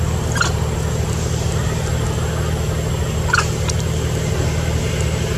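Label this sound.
monkey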